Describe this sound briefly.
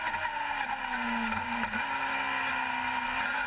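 Racing car engine heard from the cockpit at full race pace, its pitch climbing through the gears and dropping sharply at each upshift.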